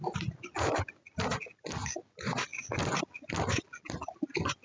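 Close-miked chewing and biting of a soft steamed chicken taipo dumpling, in short, regular mouth sounds about two to three a second.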